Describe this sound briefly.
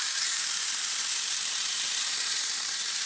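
CNC plasma cutter torch cutting through metal plate with a loud, steady hiss for well over half the time, stopping abruptly.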